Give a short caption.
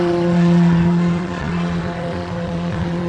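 DA 200 twin-cylinder two-stroke petrol engine of a large radio-controlled Pitts Challenger II biplane, running at steady high power with the propeller.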